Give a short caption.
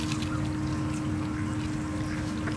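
Canada geese honking: a few faint calls.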